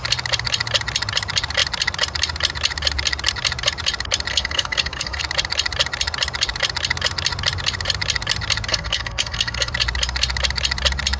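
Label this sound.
ticking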